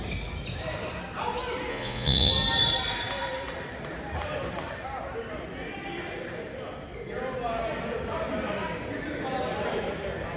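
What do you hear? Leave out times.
Basketball bouncing on a gym's wooden floor, the thuds echoing in a large hall, with players and onlookers calling out.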